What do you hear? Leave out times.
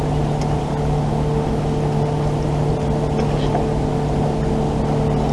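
Electric trolling motor running steadily, a low even hum with a couple of steady tones in it, as the bass boat creeps along the bank.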